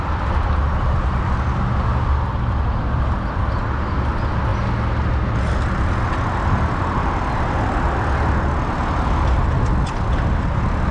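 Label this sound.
road traffic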